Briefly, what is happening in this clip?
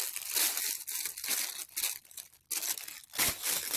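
Clear plastic wrapping crinkling in loud, irregular bursts as it is handled, crumpled and pulled off a plush toy.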